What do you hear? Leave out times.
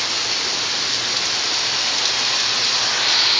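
Heavy rain pouring steadily.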